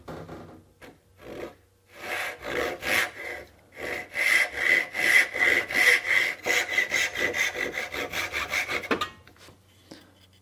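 Brass-backed backsaw sawing a thin strip of cherry by hand. A few uneven strokes start the cut, then quick, steady strokes follow at about three or four a second, and the sawing stops about a second and a half before the end.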